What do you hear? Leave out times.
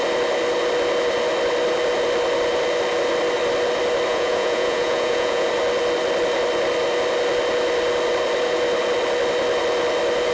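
Helicopter in flight, heard up close from outside the cabin: a loud, unchanging engine whine of several held tones over a steady rushing hiss.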